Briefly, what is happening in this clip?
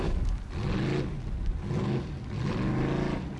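Formula Offroad buggy's engine revving hard in repeated surges, its pitch rising and falling as the wheels spin up a steep dirt hill.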